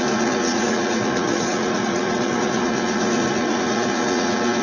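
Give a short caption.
Steady electrical hum over a faint hiss: room tone, with no other sound.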